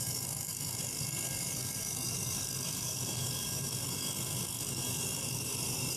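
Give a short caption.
Ultrasonic cleaning bath running with its water circulated through hoses by a small motor-driven pump: a steady mechanical hum and hiss with thin high whining tones.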